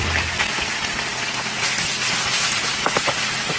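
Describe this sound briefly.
Cubes of raw beef sizzling as they sear in a pan on high heat, a steady frying hiss that starts as the meat hits the pan.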